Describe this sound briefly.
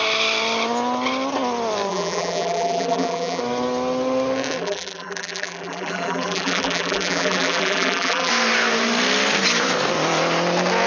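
Modified street cars launching in drag races, their engines revving hard and climbing in pitch through the gears, with drops at each shift, and tyres squealing. This happens over several runs, one after another.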